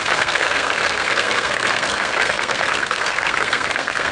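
An audience applauding, many hands clapping at a steady level.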